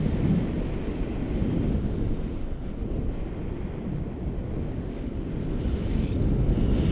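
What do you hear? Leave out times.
Airflow of paraglider flight buffeting an action camera's microphone: a loud, steady low rumble of wind noise.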